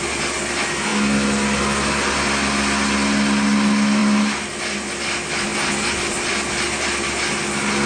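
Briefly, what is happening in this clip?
CNC milling machine's end mill cutting a metal part under flood coolant: a steady machining noise.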